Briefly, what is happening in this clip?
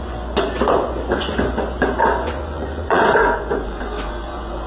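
Diced raw carrot tipped from a bowl into a blender jar, the pieces clattering against the jar and bowl in three bursts of knocks.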